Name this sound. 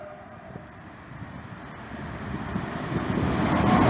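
train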